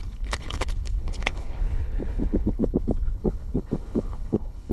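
Male spotted seatrout grunting (drumming) while held out of the water: a quick run of short, low knocking pulses, several a second, starting about two seconds in, after a few sharp clicks.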